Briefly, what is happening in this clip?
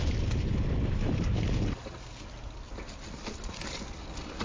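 Wind buffeting the microphone of a camera riding on a moving mountain bike, with the bike rattling and its tyres rolling over a rough, leaf-strewn dirt trail.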